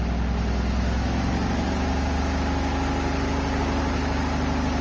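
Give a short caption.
ULPower UL520iS six-cylinder aircraft engine and its pusher propeller running on a ground run, throttled up from under 1,000 to about 1,500 rpm.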